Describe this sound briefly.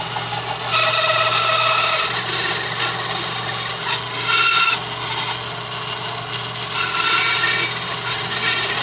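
Bandsaw running with a steady motor hum as its blade cuts through a PVC trim board, each pass into the board bringing a louder rasp with a pitched whine.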